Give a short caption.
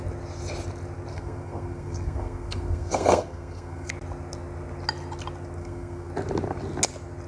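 Close-up slurping and chewing of instant noodles and meatballs, with several loud slurps and bites.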